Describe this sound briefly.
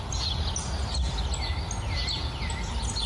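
Chorus of several wild birds calling and singing, with many quick high notes sliding downward and, at times, runs of short lower notes. A steady low rumble lies underneath.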